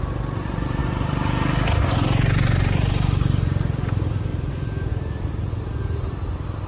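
A motor vehicle driving past, its engine noise swelling to a peak about two seconds in and then fading away.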